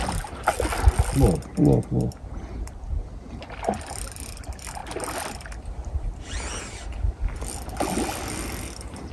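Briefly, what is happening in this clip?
Spinning reel being cranked in short spells while a hooked fish is played on a bent spinning rod.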